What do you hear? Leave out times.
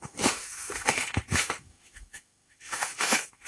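Rustling and crinkling of magazines and packaging handled by hand as they are picked up and moved, in several irregular bursts.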